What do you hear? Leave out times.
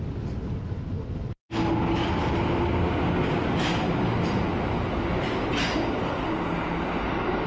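Tokyo Metro Marunouchi Line train.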